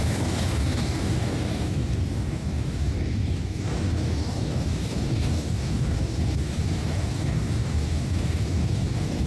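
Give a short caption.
Surf breaking on a rocky shore, with wind rumbling on the microphone.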